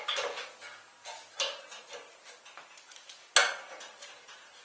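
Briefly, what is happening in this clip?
Light metal clinks and knocks of the sanding-belt guard being fitted against a belt sander's frame.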